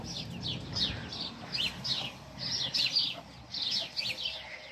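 Young chicks peeping: a steady run of short, high chirps that fall in pitch, about three or four a second.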